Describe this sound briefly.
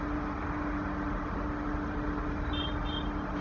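Electric locomotive hauling a passenger train, running with a steady hum.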